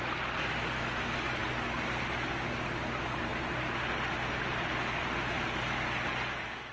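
Boat motor running steadily under wind and water noise, fading out near the end.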